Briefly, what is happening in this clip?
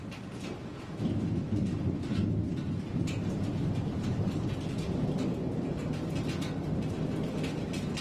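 Thunderstorm.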